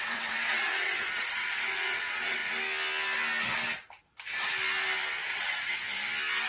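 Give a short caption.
Electric hair clipper buzzing steadily as it is run through short hair on the head.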